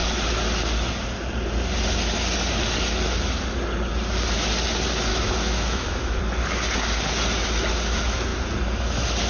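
Wet concrete flowing from the end of a concrete pump hose onto a rebar-meshed base: a steady wet rushing with a low running hum underneath. The hiss dips and returns about every two and a half seconds, like the pump's strokes pushing the concrete through the line.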